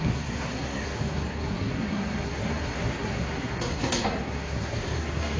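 Diesel injection pump calibration test bench running with a steady machine hum, and a brief hiss about four seconds in.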